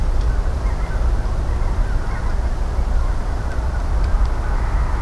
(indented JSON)
{
  "title": "Berlin, Buch, Am Sandhaus - forest edge, former Stasi hospital, birds at night",
  "date": "2021-03-04 03:30:00",
  "description": "(remote microphone: AOM5024/ IQAudio/ RasPi Zero/ LTE modem)",
  "latitude": "52.64",
  "longitude": "13.48",
  "altitude": "62",
  "timezone": "Europe/Berlin"
}